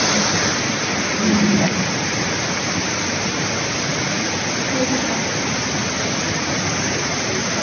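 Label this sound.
waterfall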